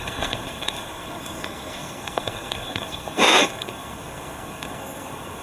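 Mountain bike rolling over a dirt trail with scattered small clicks and rattles, then, about three seconds in, one short, loud sniff close to the microphone.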